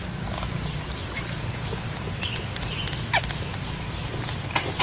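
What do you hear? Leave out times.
Newborn puppies giving faint, short, high squeaks and whimpers here and there, over a low steady rumble.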